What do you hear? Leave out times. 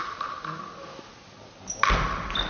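Table tennis rally: the celluloid ball clicks sharply off bats and table in quick succession, with shoes squeaking and a heavy footwork thud on the hall floor.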